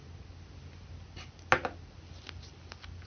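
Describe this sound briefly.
Small glass nail polish bottles being handled and swapped.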